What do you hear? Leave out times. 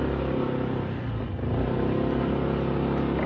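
Honda ADV160 scooter's single-cylinder engine running under steady throttle while climbing a dirt road.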